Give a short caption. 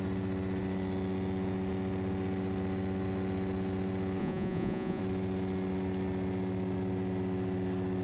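Rans Coyote ultralight's engine and propeller running steadily in cruise flight, heard from inside the cockpit: a loud, even drone that holds one pitch throughout.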